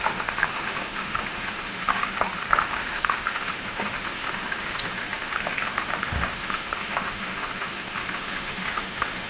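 Chicken pieces frying in hot oil in a wok: the oil bubbles and crackles steadily, with many small scattered pops.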